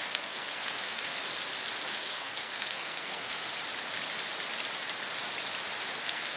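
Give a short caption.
Heavy rain falling steadily on garden foliage and hard surfaces, an even hiss that does not let up.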